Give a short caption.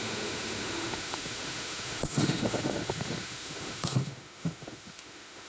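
Tools and parts being handled during a machine restoration.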